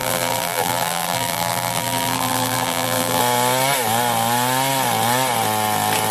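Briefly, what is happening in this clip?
Chinese-made two-stroke chainsaw running at high revs and cutting wood, its revs dipping sharply and recovering several times.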